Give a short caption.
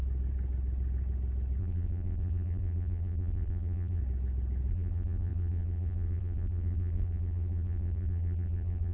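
Vehicle engine idling steadily: an even, low rumble with a constant hum.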